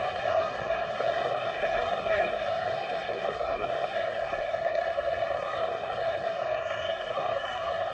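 Steady stadium crowd noise at a football match: the massed sound of thousands of fans, with no single voice or event standing out.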